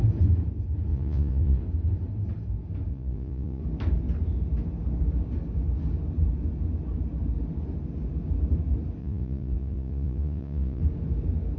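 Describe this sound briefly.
English Electric Millennium Car tram running along the track, heard from inside the car: a steady low rumble of wheels and running gear.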